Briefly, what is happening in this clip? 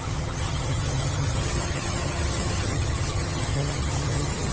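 Large band sawmill's machinery running with a loud, steady drone.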